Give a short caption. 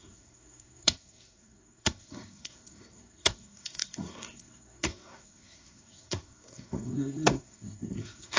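Parang (machete) chopping at a charred tree stump.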